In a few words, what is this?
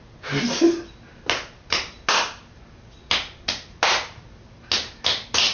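hand slap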